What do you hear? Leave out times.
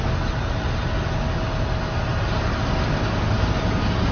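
Bus engine and road noise heard from inside the cabin while driving: a steady low drone with a thin steady whine above it.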